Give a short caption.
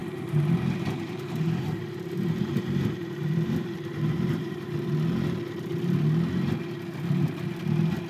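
Small tiller-steered outboard motor running steadily under way, a constant hum with a regular low throb.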